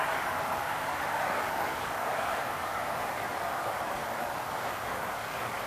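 A steady, even rushing background noise with a faint low hum underneath and no distinct events.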